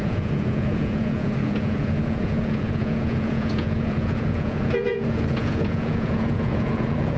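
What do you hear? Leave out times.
Intercity bus running on the highway, heard from inside the cabin: a steady engine and road drone.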